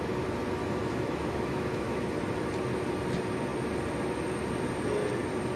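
Steady machinery running, an even mechanical noise with a faint steady hum underneath.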